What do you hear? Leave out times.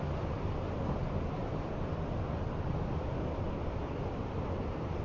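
Water rushing steadily and loudly along a channel beneath a wooden boardwalk inside a narrow rock tunnel.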